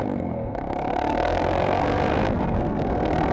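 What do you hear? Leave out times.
Honda Tornado 250's single-cylinder four-stroke engine running under way, mixed with heavy wind noise on a helmet-mounted camera.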